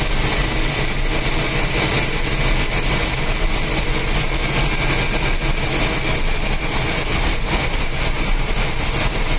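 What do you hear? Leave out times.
BharatBenz 1623 bus's 230 hp diesel engine running steadily while cruising on the highway, heard from inside the driver's cab with a constant rush of road and wind noise.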